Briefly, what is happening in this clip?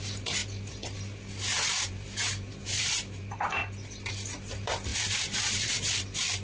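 Hands gathering a moist semolina dough in a wooden bowl: irregular soft rubbing and squishing strokes of fingers and dough against the wood, over a low steady hum.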